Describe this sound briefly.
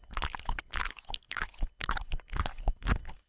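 Intense close-up 'ear eating' mouth sounds: rapid wet clicks, licks and tongue smacks right against a binaural microphone, with a deep rumble underneath.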